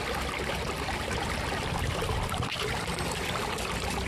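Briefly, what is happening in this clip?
Shallow stream rippling and babbling over stones, a steady rush of running water.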